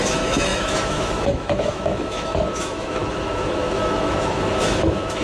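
Busy café espresso bar: a steady mechanical hum from the machines with scattered knocks and clinks of metal milk jugs and cups on a steel counter.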